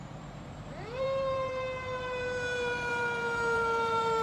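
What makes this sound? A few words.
fire truck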